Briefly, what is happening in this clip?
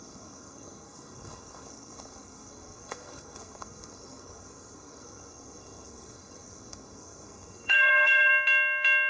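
A steady high insect drone.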